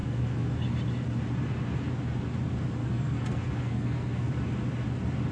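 Steady low hum of a running machine over a soft even noise, with one faint click about three seconds in.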